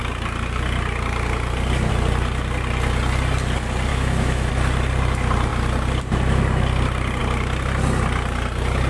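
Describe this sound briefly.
Tractor diesel engine running steadily while pulling a plough through soil.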